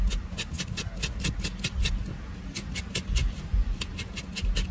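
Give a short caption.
Knife blade scraping aloe vera gel off the leaf, with soft rubbing and handling knocks, over a fast, even ticking.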